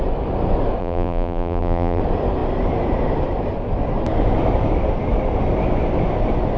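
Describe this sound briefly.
Honda Wave 110 motorcycle under way at road speed: its small single-cylinder four-stroke engine running steadily, mixed with a constant rush of wind and road noise.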